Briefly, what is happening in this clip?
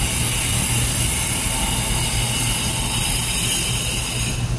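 Steady mechanical whir with a hiss and a low hum.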